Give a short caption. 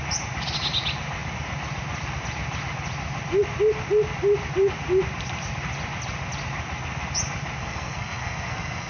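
Coucal's deep hooting call.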